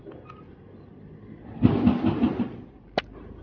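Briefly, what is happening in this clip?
Hard plastic tool case being handled and slid out of its clear plastic sleeve.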